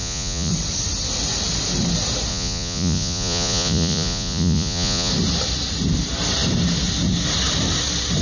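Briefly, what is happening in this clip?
PKP Pt47 steam locomotive pulling away with a train: a loud steam hiss from its cylinder drain cocks over slow exhaust beats.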